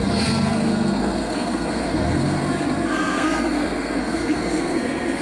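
Simulated diesel truck engine sound from the sound units of miniature RC trucks, with short held low tones and a few brief higher tones about three seconds in, over a steady noisy background.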